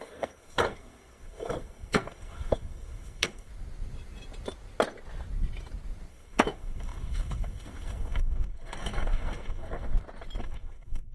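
Hardcore rubble stones being dropped and set by hand into a wooden form for a concrete base: a string of sharp stone-on-stone clacks, a fraction of a second to a second apart. In the last few seconds a rougher, denser rattle over a low rumble takes over as a metal bucket of stones is tipped into the form.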